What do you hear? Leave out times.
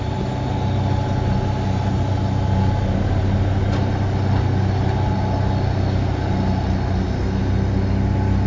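JCB JS140 tracked excavator's diesel engine running steadily under load as it digs, with the hydraulics working the boom and bucket.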